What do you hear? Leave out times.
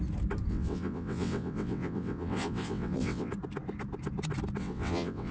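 Chewing and lip-smacking while eating roast chicken by hand: a run of small, irregular wet mouth clicks.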